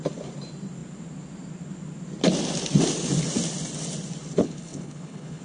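Oil palm dodos (a chisel on a long pole) chopping into the base of a palm frond: a sharp chop about two seconds in, then a loud rustle of the cut frond falling through the leaves, with two more chops and a single sharp knock shortly after. The going is hard, and the harvester wonders whether the chisel is blunt.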